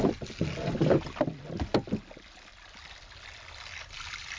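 Several sudden knocks and thumps against a small boat's hull in the first two seconds, then a soft, steady rushing of water or wind.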